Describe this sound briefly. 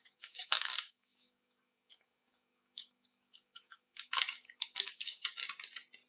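Crinkling and rustling of a small clear plastic bag being handled and opened, in short irregular crackles.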